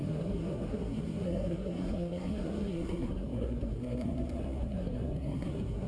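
Rally car engine running hard at speed, heard from inside the cabin, its revs rising and falling as the car is driven through the stage.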